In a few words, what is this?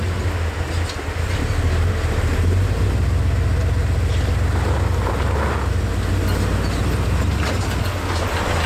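jeep engine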